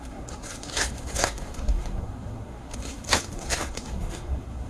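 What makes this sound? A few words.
card pack wrapper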